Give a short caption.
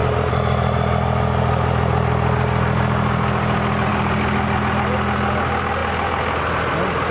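Dodge Ram pickup's Cummins diesel engine idling steadily.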